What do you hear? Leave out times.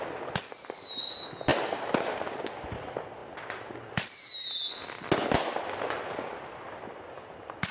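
Aerial fireworks going off in a rapid string of sharp bangs.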